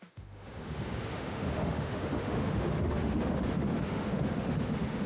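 Heavy rain pouring, with a low rumble of thunder rolling through the middle. It swells in over the first second as the last guitar notes fade.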